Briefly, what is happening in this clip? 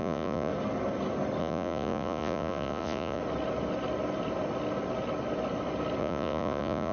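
Monarch 612 tool room lathe running with its spindle turning at about 330 RPM and the carriage power feed engaged. The geared drive gives a steady hum with an even gear whine, and there is an occasional light click.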